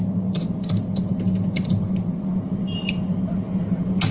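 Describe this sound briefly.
Computer keyboard typing: scattered, irregular key clicks.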